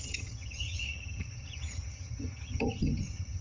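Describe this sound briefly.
Birds chirping.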